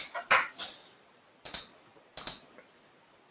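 A few sharp clicks of computer keys and a mouse while a value is typed into a trading-platform settings field: a small cluster at the start, a louder click about half a second in, then two more clicks under a second apart.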